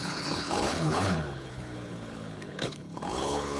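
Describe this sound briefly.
Quad (ATV) engine running under throttle as it is ridden, its pitch rising and falling as the revs change.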